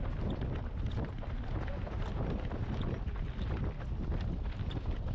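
Wind rushing over the microphone of a hand-carried camera while running, with footfalls slapping on wet asphalt and irregular knocks of handling noise.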